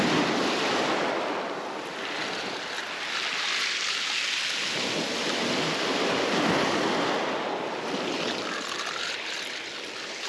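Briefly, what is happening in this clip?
Small waves breaking and washing over a shingle beach.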